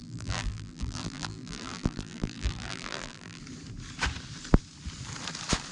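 A horse's hooves stepping onto and shifting about on a plastic tarpaulin, the tarp crinkling and crackling under its weight. Irregular rustling with several sharp snaps, the loudest about halfway through.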